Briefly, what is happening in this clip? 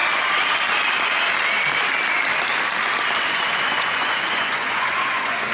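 Large audience in a hall applauding steadily.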